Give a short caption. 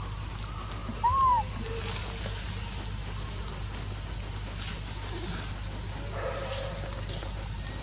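Steady high-pitched drone of forest insects.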